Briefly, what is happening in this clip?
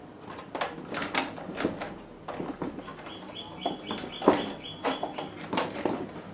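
Irregular clicks, clinks and knocks as the main circuit board and plastic chassis of a CRT television are handled and moved.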